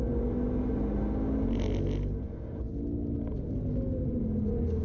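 A Stage 2 tuned 2013 Audi TT RS's turbocharged five-cylinder engine is heard from inside the cabin, pulling steadily at speed. There is a short hiss about two seconds in, and the engine eases off briefly just after before pulling again.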